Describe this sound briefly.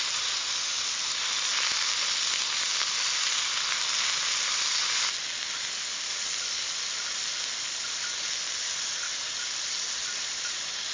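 Pork belly–wrapped asparagus rolls sizzling in hot fat in a skillet: a steady frying hiss.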